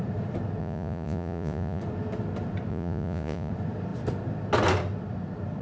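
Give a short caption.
Metal tongs knocking and clattering against a flat iron griddle and a steel plate, a handful of sharp knocks spread out, over a steady low hum.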